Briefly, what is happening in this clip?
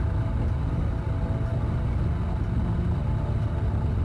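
Motorcycle engines idling at a standstill, a steady low rumble.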